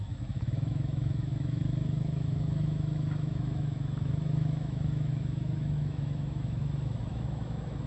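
A motor vehicle's engine running steadily as a low hum that grows louder about half a second in and eases off near the end, with a faint steady high-pitched whine throughout.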